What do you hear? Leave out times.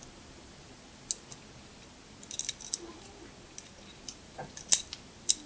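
Cardboard box and paper packaging being handled.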